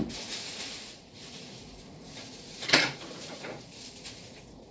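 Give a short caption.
Packaging being handled while a vacuum cleaner is unpacked.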